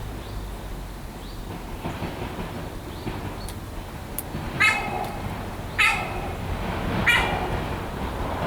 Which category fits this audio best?
Sound effects > Animals